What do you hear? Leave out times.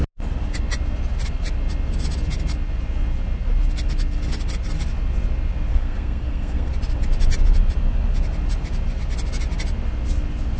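Hand scissors trimming the tufted yarn pile of a rug, a steady run of small, irregular snips and scratchy rustles.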